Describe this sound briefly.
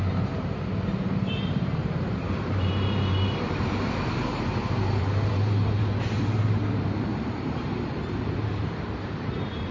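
Busy road traffic running steadily, with repeated short horn toots from passing vehicles.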